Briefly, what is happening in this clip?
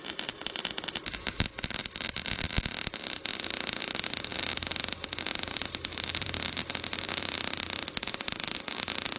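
Flux-core wire-feed welder arc crackling steadily as it welds stainless steel exhaust pipe.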